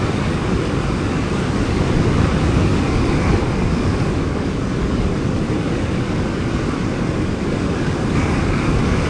Novigrad, Croatia - roaring sea
blue, dark night, white seahorses riding ...
8 July 2014, 22:28